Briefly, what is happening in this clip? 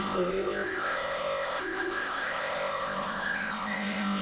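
In-car sound of a Procar 2000 race car's engine pulling at high revs, dipping and climbing again a few times.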